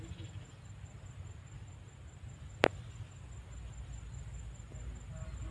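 Low, steady outdoor rumble with a faint, steady high-pitched whine, broken by one sharp click about halfway through.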